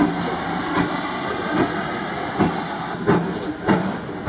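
GWR 'Modified Hall' two-cylinder 4-6-0 steam locomotive No. 7903 Foremarke Hall pulling away: exhaust beats that slowly quicken as it gathers speed, over a steady hiss of steam.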